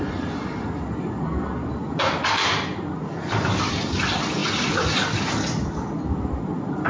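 Kitchen tap running into a sink for about three seconds. A couple of sharp knocks of dishes being handled at the sink come just before it, and another short knock comes near the end.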